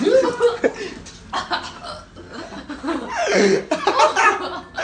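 Several people laughing and chuckling, with a little mixed-in talk.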